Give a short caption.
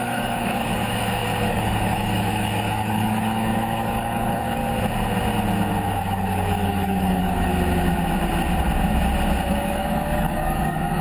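Motorcycle engine heard on board while riding, its pitch rising and falling several times as the bike speeds up and slows, over steady wind rush.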